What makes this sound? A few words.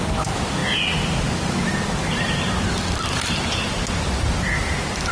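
clicks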